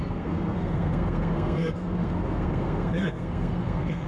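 Steady road and engine drone inside a moving car's cabin, a low rumble with a constant hum.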